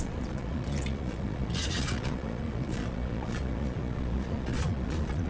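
Flat metal putty blade scraping and pushing through damp wall-putty powder on a stone floor: a few short scraping strokes, the loudest cluster about one and a half seconds in, as the powder is worked with water into a paste.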